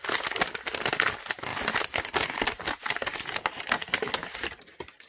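Brown kraft paper crinkling and crackling as it is unwrapped by hand from an aluminum bullet mold half. The crackle dies down about four and a half seconds in, leaving a few faint clicks.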